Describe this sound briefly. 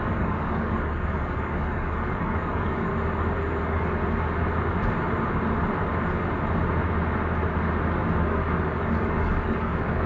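Steady in-cabin road noise of a Hyundai Avante AD (Elantra) at expressway speed: tyre and wind rush over a low, even engine hum.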